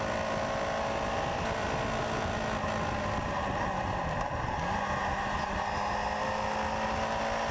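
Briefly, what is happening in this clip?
Kawasaki Zephyr's air-cooled inline-four engine pulling through bends, its note falling and rising with the throttle.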